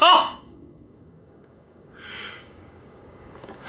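A man laughing for about half a second, then low room noise with a faint short tone about two seconds in; just before the end, a click and rustle as the camera is handled.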